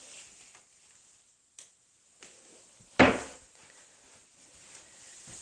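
A storage door being shut: one sharp knock about three seconds in, dying away quickly, with a faint click about a second and a half before it.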